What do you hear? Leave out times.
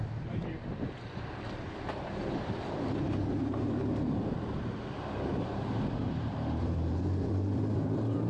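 Road traffic running on the road below, a steady low rumble with wind on the microphone.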